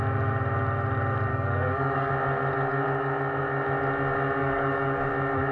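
Radio-controlled electric model boat running across the water: a steady motor drone with a regular low pulsing beat over water rushing past the hull, its pitch shifting slightly about one and a half seconds in and again near the end.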